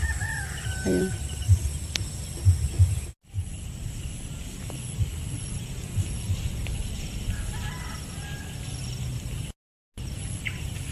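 Low wind rumble on the microphone with scattered soft thumps, and faint distant bird calls twice. The sound drops out completely for a moment twice.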